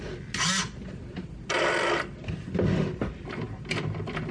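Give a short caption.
TWOLF TW-715 RC crawler's electric drivetrain whirring, with several short, louder mechanical whirs as its servos shift the differentials into lock.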